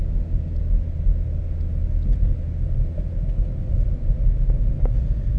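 A steady low rumble with a constant hum, and a faint click about five seconds in.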